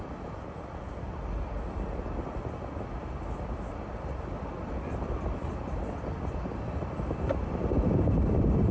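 Steady low rumble and hiss of a vehicle driving through a snowstorm, swelling louder about seven and a half seconds in.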